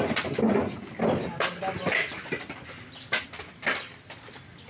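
Coconuts being tossed by hand into woven baskets, each one landing with a sharp knock at irregular intervals, several a second at first and thinning out after about two seconds.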